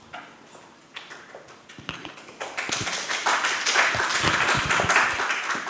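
A small group clapping. A few scattered claps at first build into steady applause about two and a half seconds in.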